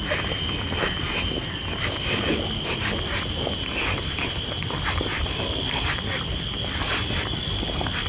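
Footsteps on a paved forest trail, with insects giving a steady high-pitched drone throughout.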